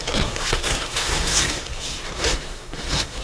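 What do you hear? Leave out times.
Gloved hands undoing a latch on a hard-shell rooftop tent's lower edge: scattered small clicks and rustles.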